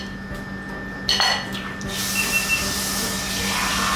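A plate clinks once as it is set down on a tiled floor, about a second in. Then, from about halfway, a tap runs steadily, drawing water at the sink.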